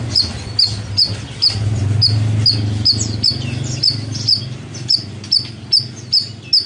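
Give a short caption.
Caged bayeman (siri-siri) songbird calling energetically.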